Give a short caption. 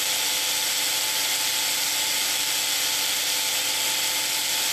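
Electric power sander running steadily on oak, a constant machine whine over a hiss of abrasive on wood, with no pauses or changes in speed.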